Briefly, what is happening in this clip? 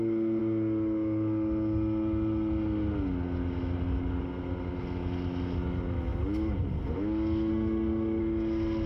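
Arctic Cat Tigershark jet ski's two-stroke engine running under way.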